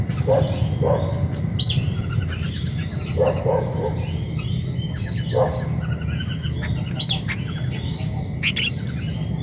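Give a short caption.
Birds chirping.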